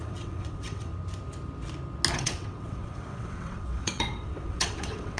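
Small scissors snipping into a rubber glove, mixed with a spoon clinking in a glass bowl: a scattering of sharp clicks and clinks, the loudest about two seconds in.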